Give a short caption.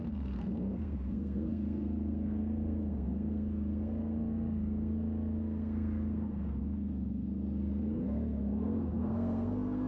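ATV engine running under throttle, its pitch rising and falling many times as the rider opens and closes the throttle.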